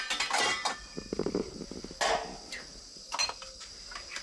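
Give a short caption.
Glasses and dishes clinking and clattering as they are handled and set down, in repeated short bouts.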